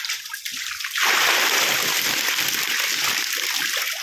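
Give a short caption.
Water splashing and pouring as a plastic mesh basket is dipped into a shallow pond crowded with tilapia and lifted out, water draining through the mesh while the fish thrash at the surface.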